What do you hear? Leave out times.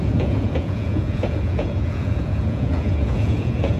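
Passenger coaches of a Vietnam Railways train rolling past close by, with a steady rumble and wheels clicking over the rail joints.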